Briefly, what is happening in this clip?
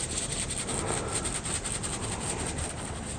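Paintbrush scrubbing thin oil paint onto a painting panel, a faint scratchy rubbing.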